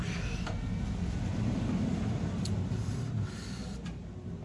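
Small single-cylinder diesel engine of a concrete mixer running with a steady low chugging rumble, with a few light metallic clicks.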